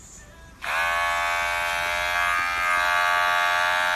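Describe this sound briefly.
Cordless electric pet hair clipper running with a steady buzzing hum as it trims a cat's fur.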